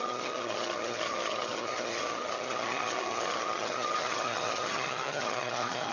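Echo ES-250 Shred 'N Vac's small two-stroke engine running steadily at high throttle in vacuum mode, its pitch wavering slightly as it sucks leaves from the pile through a collection hose into a garbage can. A rushing noise of air and leaves sits over the engine's tone.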